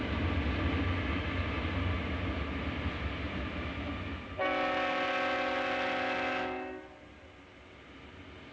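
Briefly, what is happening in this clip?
Chicago & North Western Alco C628 diesel locomotives passing, their 16-cylinder engines giving a deep, steady rumble.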